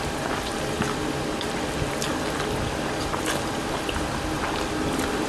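Close-up eating sounds of instant noodles: slurping and chewing with short wet mouth clicks scattered through. An electric fan hums steadily underneath.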